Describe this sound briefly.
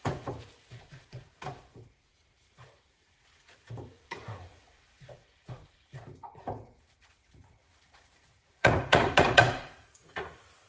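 Wooden spatula stirring and scraping pork mince in a frying pan: irregular scrapes and knocks against the pan.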